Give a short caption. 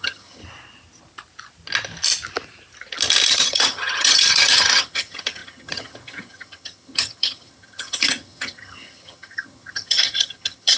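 Pennies clinking as they are fed into a small plastic toy gumball machine.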